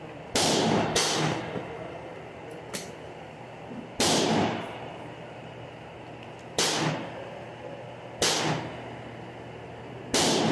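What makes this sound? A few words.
gunshot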